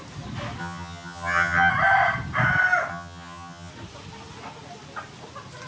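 A rooster crowing once, about one and a half seconds in, for about a second and a half. The sound drops out briefly near the end.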